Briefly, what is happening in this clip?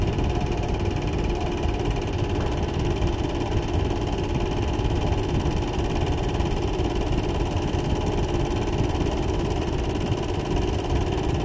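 A steady, unchanging mechanical whir with a constant hum under it.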